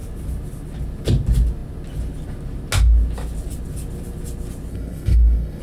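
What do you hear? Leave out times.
Baseball trading cards being handled and flipped one by one from a stack.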